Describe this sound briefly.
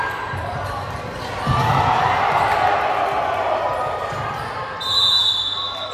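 Basketball game in a large, echoing sports hall: the ball bouncing on the hardwood court while players and spectators call out. Several short high-pitched chirps come through.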